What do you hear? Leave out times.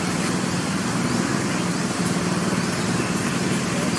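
Steady outdoor background noise with a constant low hum.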